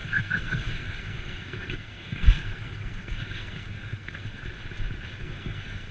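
Downhill mountain bike rolling fast over a loose rocky trail: tyres crunching over the stones and the bike rattling with many small knocks, and one hard knock about two and a half seconds in.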